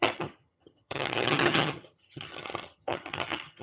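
A tarot deck being shuffled by hand: a sharp card slap about a quarter second in, then a shuffling burst of about a second and two shorter bursts after it.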